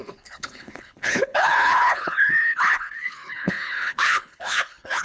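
Men laughing hard while trying to hold it in: a loud, high-pitched squeal of laughter about a second in, then several wheezy, breathy bursts.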